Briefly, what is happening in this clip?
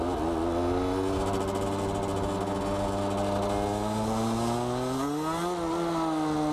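Supermoto motorcycle engine under way.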